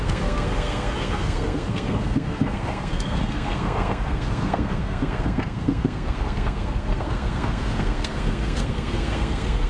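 Steady road noise of a moving car, with wind buffeting the microphone.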